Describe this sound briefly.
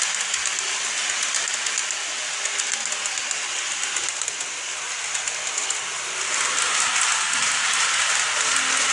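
Model train running on sectional track: a small electric motor whirring with a steady hiss and a fine patter of clicks from the wheels on the rails.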